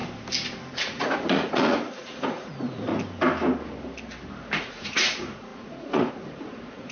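Hood prop rod of a 2020 Mustang GT being unclipped and set into the raised hood: a series of sharp clicks and knocks, the loudest about one and a half seconds in.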